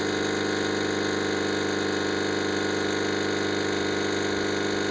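Gaggia Classic espresso machine's vibratory pump running during an espresso shot, pushing water through the portafilter with a steady hum.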